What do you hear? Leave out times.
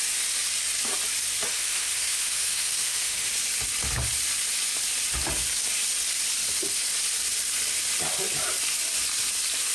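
Diced wild boar meat sizzling steadily in a hot frying pan, with a few knocks and scrapes of a spatula as it is stirred.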